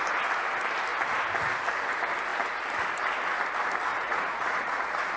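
Conference audience applauding steadily at the end of a talk.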